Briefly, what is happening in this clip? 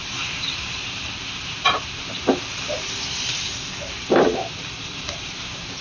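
Rohu fish pieces rubbed with turmeric, chilli powder, coriander powder and salt sizzling steadily as they shallow-fry in hot oil in a nonstick pan.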